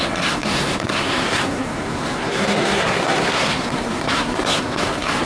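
Wadded-up paper tissue rubbing along a carbon-steel knife blade, wiping off a line of mustard: faint, irregular scratchy rustling strokes.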